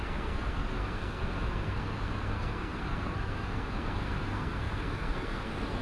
白沙屯漁港, Tongxiao Township - In the fishing port of the beach
In the fishing port of the beach, Fireworks and firecrackers sound
9 March 2017, 11:40